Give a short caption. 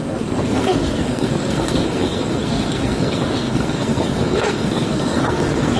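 A flock of chickens with chicks pecking at corn kernels scattered on the ground: scattered light pecks and a few short clucks and peeps over a steady background hiss.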